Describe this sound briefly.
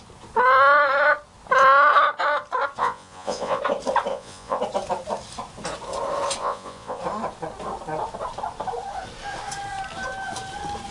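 Hen calling in a nest box.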